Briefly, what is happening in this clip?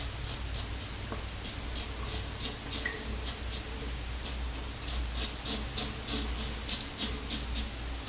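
Fine Marvel double-edge safety razor with a Personna 74 blade cutting one day's stubble on the upper lip through lather.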